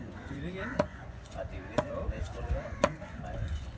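Large knife chopping skipjack tuna into chunks on a thick wooden block: four sharp chops, about one a second.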